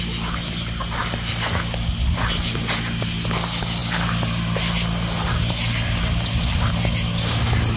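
Crickets and other night insects chirping steadily in a high band, over a low steady hum, with scattered soft footsteps or rustles in the grass.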